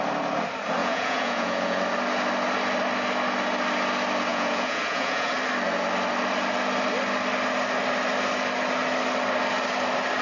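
Tatra 813 trial truck's diesel engine running hard as the truck crawls across a steep side slope. The engine note holds steady, with brief changes in pitch about a second in and again around five seconds.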